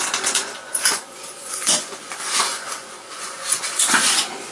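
Light handling noise of a servo and its leads being fitted into a foam model-aircraft wing: a few small sharp clicks and taps of plastic parts, the loudest about two seconds in.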